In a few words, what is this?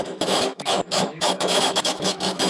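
ratchet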